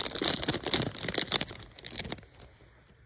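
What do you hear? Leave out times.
Thin clear plastic bag crinkling and rustling in the hands as a stone is worked out of it.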